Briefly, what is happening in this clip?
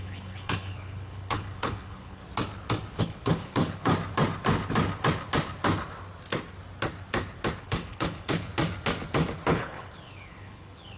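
Hammer driving nails into a wooden fence: a few scattered blows.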